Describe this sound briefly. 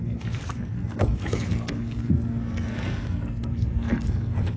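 Kayak paddling on choppy water: paddle strokes splashing and dripping, with occasional sharp knocks, over a steady low hum.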